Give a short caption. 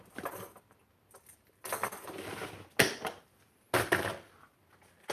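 Rummaging and handling of gear: scattered knocks, clicks and rustles of objects being picked up and moved.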